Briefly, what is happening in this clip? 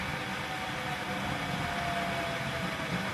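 Cabin running sound of a JR Central 313 series electric train: a steady rumble of wheels on rail with loud air conditioning. A faint traction-motor whine falls in pitch as the train slows.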